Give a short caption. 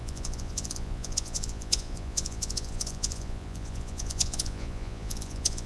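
Computer keyboard typing: faint key clicks in quick, irregular runs with short pauses between them.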